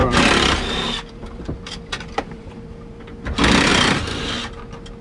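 Yellow DeWalt cordless drill-driver spinning in two short bursts about three seconds apart, driving out screws under the steering column of a Ford F-150 dash.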